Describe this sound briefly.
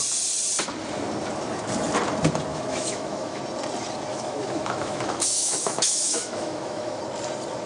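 Cigarette pack wrapping machine running with a constant mechanical clatter, broken by repeated loud hissing bursts.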